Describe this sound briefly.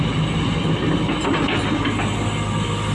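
Tata Hitachi Zaxis 120H excavator's diesel engine running steadily, with several bursts of scraping and clanking as the bucket and arm work the soil.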